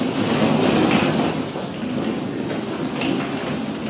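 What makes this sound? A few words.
noise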